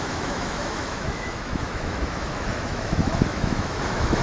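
Sea waves washing against a rocky shore, with wind buffeting the microphone, the gusts growing stronger about three seconds in.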